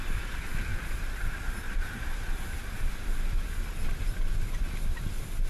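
Wind buffeting the microphone of a camera on a moving tandem bicycle: an uneven, gusting low rumble.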